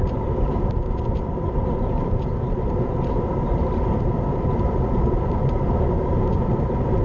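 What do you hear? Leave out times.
Wind rushing over an action camera mounted on a moving road bike, a loud, steady rumble with a constant hum running underneath.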